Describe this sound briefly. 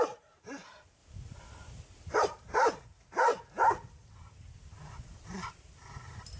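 A large chained dog barking in bursts.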